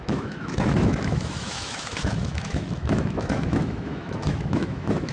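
Aerial fireworks bursting overhead in quick succession: a dense run of bangs and crackles, with a spell of hiss about one and a half seconds in.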